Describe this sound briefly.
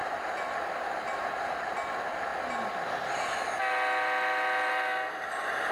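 Sound decoder in an HO-scale Athearn SD90MAC-H model playing a steady diesel locomotive engine sound through its small speaker, thin with little bass.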